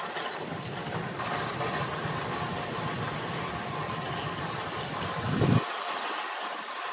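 A small ride-on vehicle's motor running steadily with a faint whine, along with the rumble of wheels rolling over pavement. A single thump a little before six seconds in, as the wheels jolt over the cracked road.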